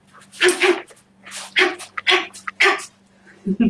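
A boxer's short, sharp breathy exhalations, a burst with each punch while shadow boxing. Near the end come a few muffled knocks and rustles as her clip-on microphone comes loose.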